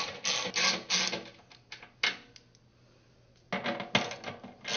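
Ratchet wrench with a 3/8-inch socket clicking as it unthreads the blower motor's bracket mounting screws. The clicks come in quick runs, with a pause of over a second in the middle.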